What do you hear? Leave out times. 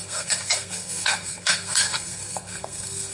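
Greased aluminium baking tin handled and set down on the counter.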